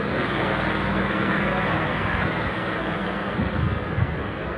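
Steady background rumble and hiss of road traffic with a low hum, and a few soft low knocks about three and a half seconds in.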